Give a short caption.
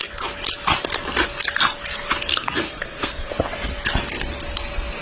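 Shaved ice dusted with matcha powder being crunched and chewed in the mouth: a quick, irregular run of sharp crunches and crackles, over a faint steady hum.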